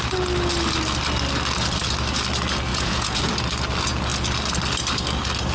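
A litter of Bedlington Terrier puppies eating together from a round stainless-steel feeding pan: a dense, continuous patter of small clicks and clinks from mouths and teeth working at the food and the metal.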